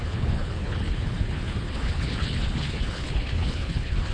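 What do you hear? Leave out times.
Wind rumbling on a skier's action-camera microphone during a steady downhill glide, over the hiss of skis sliding on groomed snow.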